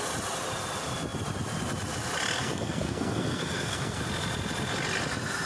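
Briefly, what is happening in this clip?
Fishing boat engine running steadily.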